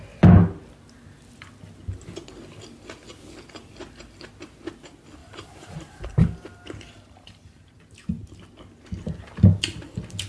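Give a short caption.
Close-miked fingers mixing and pressing biriyani rice on a plate: soft wet squishes and small clicks in irregular bouts.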